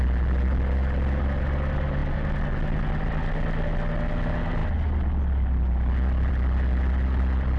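Zetor 7011 tractor's four-cylinder diesel engine running steadily under way, heard from inside the cab. A faint rising whine sounds in the middle, and the deep engine note grows stronger about five seconds in.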